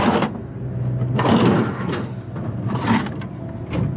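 Hand tools and loose metal hardware clattering and scraping in a metal toolbox tray as they are rummaged through and lifted, in several separate bursts.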